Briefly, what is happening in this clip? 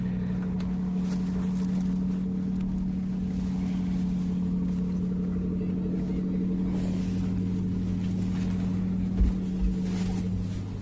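Small leisure motorboat's engine running steadily as the boat pulls away from the quay.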